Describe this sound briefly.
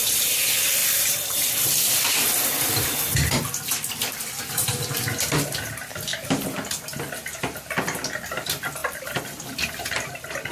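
Hand-held shower head spraying water in a bathtub, rinsing a puppy, with a few sharp knocks against the tub.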